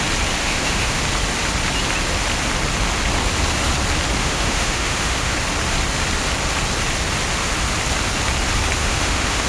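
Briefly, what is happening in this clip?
Water splashing steadily in a fountain, an even rushing sound with no change.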